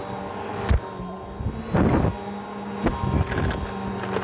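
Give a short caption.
Bissell bagless upright vacuum cleaner running steadily on carpet, its motor humming, with several sharp clicks and crackles as bits of debris are sucked up through the nozzle.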